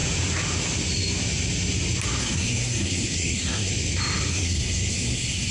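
Steady high insect chorus of a marsh, with one sharp click a little over two seconds in and a few faint short chirps.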